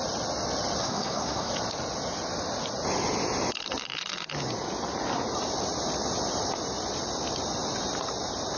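A handful of pearls dropped into an opened river-mussel shell, clicking against each other and the shell in a quick rattle about three and a half seconds in, with a couple of single clicks later, over a steady hiss.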